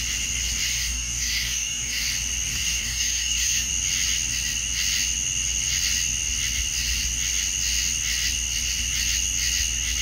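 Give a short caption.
A chorus of crickets chirping steadily at night: a continuous high, rapidly pulsing trill in two pitches, with a faint steady low hum underneath.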